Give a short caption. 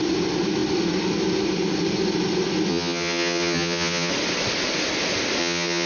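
Steam hissing from a standing GWR Prairie tank locomotive.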